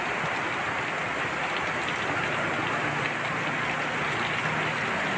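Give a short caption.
Steady rush of water: heavy rain falling, mixed with water splashed from a plastic dipper over a glass box.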